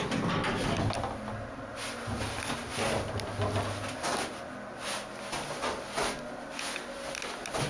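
Hydraulic passenger elevator car under way after the ground-floor button is pressed: irregular light clicks and knocks over a low hum that fades about halfway through.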